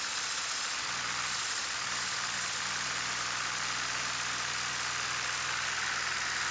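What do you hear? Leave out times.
Lego overhead-valve inline-four vacuum engine running fast on vacuum-cleaner suction: a steady rush of air with the rapid clatter of plastic pistons and valves.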